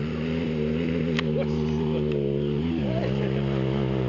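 Off-road dirt bike engine running at a steady speed, dipping briefly about three seconds in and dropping again near the end.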